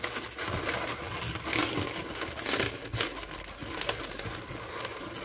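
Inflated 260 latex modelling balloons rubbing and squeaking against each other under the hands as an orange balloon is wrapped and twisted onto a bear-ear twist of another balloon, in irregular scratchy squeaks.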